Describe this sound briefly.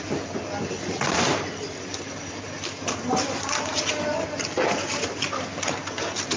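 Handling noise from okra pods being dropped and sorted into cardboard packing boxes: scattered clicks, knocks and rustles.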